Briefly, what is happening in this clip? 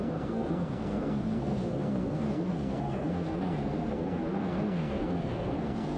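1998 Kawasaki 750 SXI Pro stand-up jet ski's two-stroke twin engine running hard under way.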